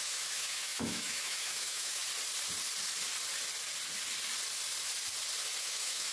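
Spiced boneless chicken pieces sizzling as they fry in a nonstick pan, a steady hiss. The spatula knocks against the pan twice, about half a second in and near the end.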